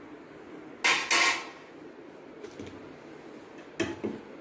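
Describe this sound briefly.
Steel kitchen utensils clinking and clattering: a short knock.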